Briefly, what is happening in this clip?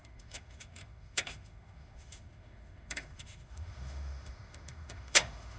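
Hand ratchet clicking and scattered metal clinks of tools on rear brake caliper hardware while the bolts are tightened.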